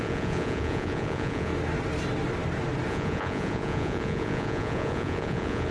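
Steady drone of a commercial kitchen's extraction hood fan running, with a few light clinks of a spoon against a metal tray.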